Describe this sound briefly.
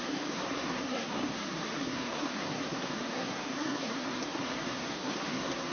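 Marine aquarium's water circulation running: a steady rush of moving water with a low, even pump hum underneath.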